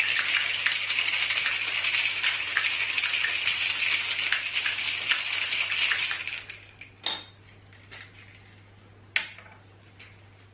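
Ice rattling hard inside a metal cocktail shaker being shaken, a fast dense rattle that stops about six and a half seconds in. After it come a few separate clinks and knocks as the shaker is set down and handled on the worktop.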